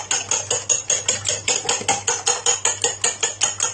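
A fork beating raw egg in a ceramic plate: quick, even clicking strokes of the tines on the plate, about eight a second.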